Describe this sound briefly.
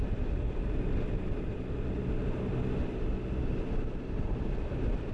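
Vehicle engine running at a steady cruise, with road and wind noise.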